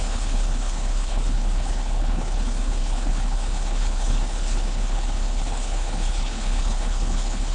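Winged-bean stir-fry sizzling steadily in a nonstick frying pan as it is stirred, over a constant low hum.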